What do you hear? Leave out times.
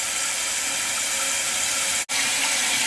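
Kohler toilet tank refilling after a flush: water from the fill valve rushes steadily into the tank.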